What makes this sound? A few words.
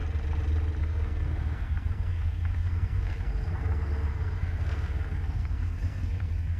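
vehicle engine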